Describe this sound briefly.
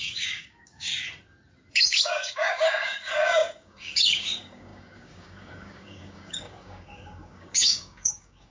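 Lovebird singing.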